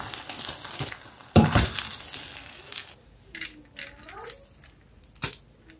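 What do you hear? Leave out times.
A spoon scraping and knocking in a stainless steel pot as cooked rice is stirred and scooped, with crinkling of aluminium foil.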